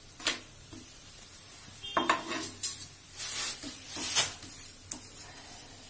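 A spatula taps and scrapes against a frying pan in a handful of short, light knocks as a flatbread is pressed and turned while it cooks lightly.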